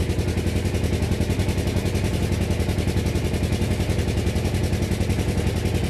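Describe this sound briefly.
A boat's engine running steadily with a fast, even chugging and a low hum.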